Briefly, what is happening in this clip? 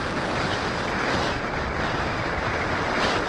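Airflow rushing over the onboard camera's microphone on a Multiplex EasyGlider Pro RC model glider in flight: a loud, steady rush.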